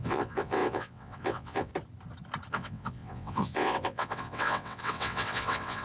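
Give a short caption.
Small metal cover plate of an electric water heater's wiring junction box being set in place and screwed down by hand: irregular light clicks, taps and scrapes of metal on metal.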